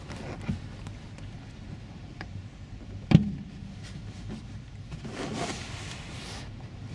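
Rear seat bottom cushion of a Scion tC being pulled up by hand. There is a single sharp snap about three and a half seconds in as it pops free. Then its fabric and foam rustle and scrape for about a second and a half as it is lifted out.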